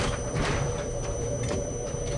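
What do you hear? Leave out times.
Electric target carrier running along its overhead rail, sending the paper target back downrange.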